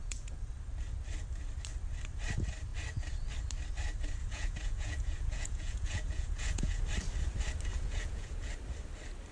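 Hand saw cutting firewood in even back-and-forth strokes, about three a second, over a steady low rumble; the sawing stops just before the end.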